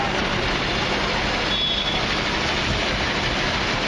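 Refuse truck running with a steady low hum as its Terberg hydraulic bin lifter raises a four-wheeled commercial bin to tip it into the rear hopper, with a brief high squeal about two seconds in.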